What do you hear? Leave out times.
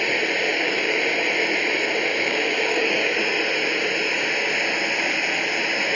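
Cockpit noise of a Soko G2 Galeb jet trainer in flight: its Rolls-Royce Viper turbojet and the airflow over the canopy as a steady hiss that holds one level throughout.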